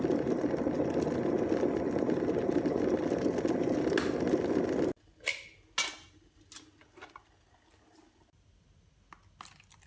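Electric kettle heating water, a steady rushing hiss with a single sharp click about four seconds in; the sound stops abruptly, followed by a couple of sharp clicks as the plug is pulled from the wall socket. Near the end, faint sounds of hot water being poured into a plastic tub.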